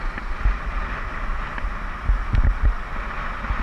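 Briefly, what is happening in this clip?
Wind and road noise on the camera of a cyclist riding a road bike through traffic: uneven low rumbling buffets with a steady hiss and scattered short clicks.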